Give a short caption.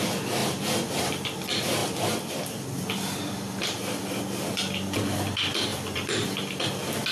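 Rubber brayer rolled over glued paper on a craft mat, pressing the layers down.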